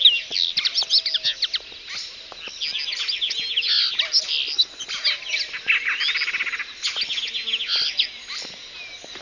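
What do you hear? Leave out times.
Many small birds chirping and singing at once, a busy chorus of quick high chirps.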